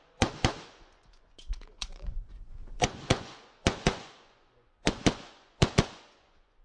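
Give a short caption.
Grand Power X-Caliber 9mm pistol fired in quick pairs of shots, pair after pair with short pauses between them, as the shooter moves through a stage.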